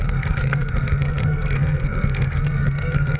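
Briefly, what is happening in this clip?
Steady drone of a motor vehicle's engine running at a constant road speed, with wind noise over the microphone mounted on it.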